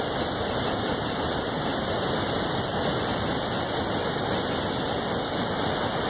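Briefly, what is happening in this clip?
Steady rush of a waterfall and of whitewater rapids in high water.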